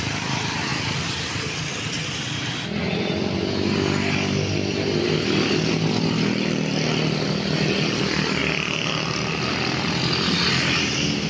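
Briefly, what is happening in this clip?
Motorcycles and cars passing on a town road, a steady wash of small engines and tyre noise.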